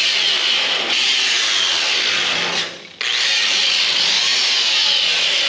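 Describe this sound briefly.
DeWalt angle grinder grinding steel on an auger tube: a loud, harsh high whine that wavers up and down as the disc is pressed and eased.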